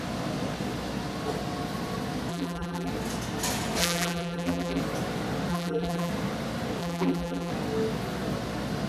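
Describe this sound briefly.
Tenpin bowling: a ball is rolled down the lane and crashes into the pins.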